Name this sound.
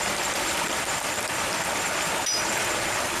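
river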